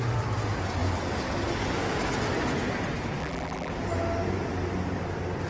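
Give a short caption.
Recorded busy-street ambience: a steady background of road traffic with vehicle engines running and passing.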